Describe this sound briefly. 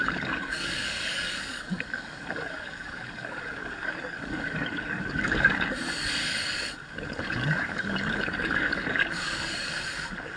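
Scuba regulator breathing heard underwater.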